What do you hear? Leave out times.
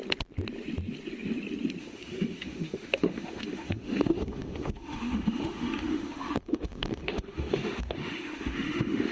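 Underwater sound picked up by a handheld camera during a snorkel dive: a continuous muffled rush of water with frequent irregular knocks and clicks.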